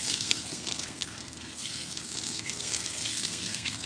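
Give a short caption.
Water splashing and sloshing close to the microphone, with irregular crackling splashes.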